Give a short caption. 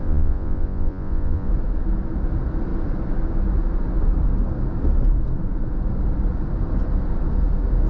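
Steady low rumble of road and engine noise inside a moving car's cabin, its level even throughout.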